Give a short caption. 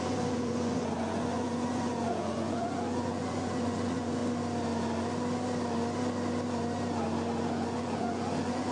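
Stump shredder running as its toothed rotor chews tree roots and stumps. It makes a steady mechanical drone that sags briefly in pitch several times as the rotor takes load.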